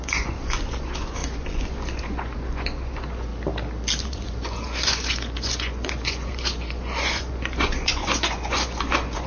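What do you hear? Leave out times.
Close-miked eating of spicy cold buckwheat noodles and kimchi: crunchy bites and chewing.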